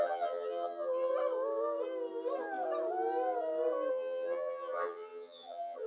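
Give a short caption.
A pack of gray wolves howling together in chorus: several long, overlapping howls at different pitches, some held steady and others gliding and wavering. Choppier, higher calls break in at times.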